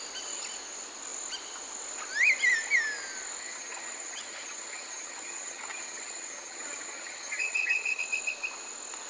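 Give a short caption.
Tropical forest ambience: several birds calling, chirping and trilling over a steady high-pitched insect drone.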